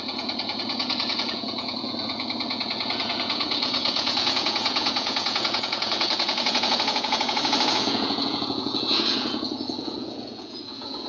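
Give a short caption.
Vehicle horns of buses and trucks.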